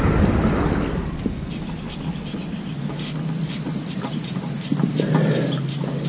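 Oil filter being unscrewed by hand with scattered light clicks and knocks, while old engine oil runs out over the hand into the drain pan. A high buzzing rattle sounds from about three to five seconds in.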